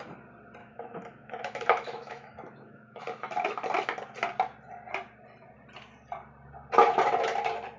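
Yellow plastic toy spoon clattering and scraping in a clear plastic cup as a toddler plays with it, in irregular bursts, with the loudest clatter about a second before the end.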